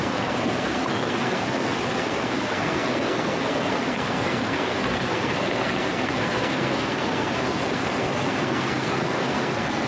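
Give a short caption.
Steady rushing of a nearby stream, water flowing evenly without a break.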